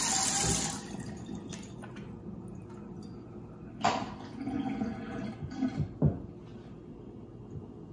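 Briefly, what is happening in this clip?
Kitchen faucet's pull-down sprayer running water over a plastic hummingbird feeder base in a stainless steel sink as it is rinsed with water only, with occasional knocks.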